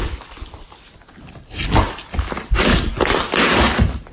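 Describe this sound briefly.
Thick glossy slime mixed with clay being kneaded, squeezed and stretched by hand, giving sticky crackling and popping sounds in bursts with brief pauses.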